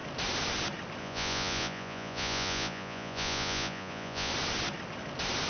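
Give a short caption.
Dancing-fountain water jets running, with a steady hiss of falling, splashing water.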